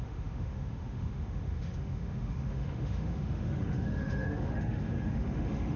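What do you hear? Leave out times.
Airbus A320 heard from inside the cabin.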